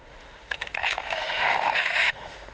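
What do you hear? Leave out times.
Tall grass and brush swishing and rustling against the camera and clothing as people push through on foot, in two loud bursts.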